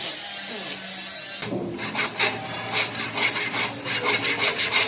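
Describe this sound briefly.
Hand and power tools working wood, with continuous rough rubbing and scraping strokes like sawing or sanding.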